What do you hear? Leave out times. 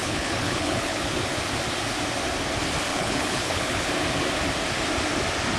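Ocean surf washing steadily.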